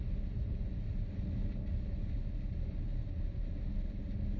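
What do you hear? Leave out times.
Motor vehicle under way: a steady engine drone over heavy low road and wind rumble.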